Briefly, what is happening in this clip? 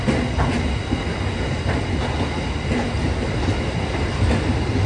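Empty container flat wagons of a freight train rolling past, their wheels clacking over rail joints above a steady rumble.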